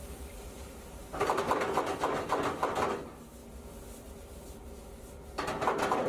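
Sliced fennel and cucumber rattling and scraping in a perforated metal grill pan as the pan is shaken and tossed over the grill. It comes in two bursts: a longer one about a second in and a shorter one near the end.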